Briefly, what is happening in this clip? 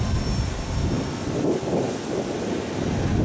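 The motor and propeller of a QRP Smile-400 radio-controlled seaplane whine high.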